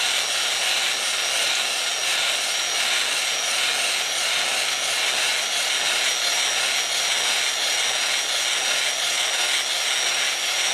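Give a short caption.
Electric drill spinning a stone cylinder hone in a bore of a Jeep 4.0 inline-six block: a steady whir with the rasp of the stones on the cylinder wall as it cross-hatches the bore for new piston rings.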